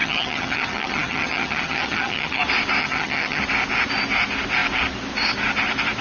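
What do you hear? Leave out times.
Spirit box (ghost box) radio scanner sweeping through stations.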